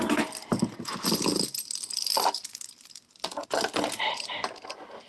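Metal jewelry, a silver bead necklace and chain, jangling and clinking as it is picked up and moved about on a tray: irregular runs of small, quick clicks.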